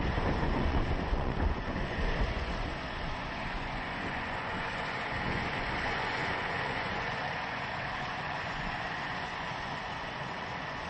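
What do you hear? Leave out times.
A 3.6-litre Pentastar V6 engine idling with the hood open, run after a thermostat replacement to circulate and check the coolant.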